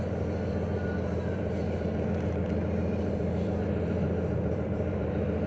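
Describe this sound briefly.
Passenger ferry's engine running steadily under way, a constant drone with several held low tones, heard from inside the passenger cabin.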